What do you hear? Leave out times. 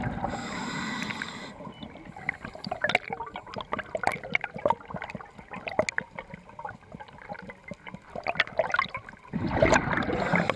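Scuba regulator breathing heard underwater: four long bubbling surges of exhaled air, each ending in a brief hiss, with steady crackling clicks in the water between them.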